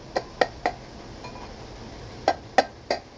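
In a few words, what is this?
hammer tapping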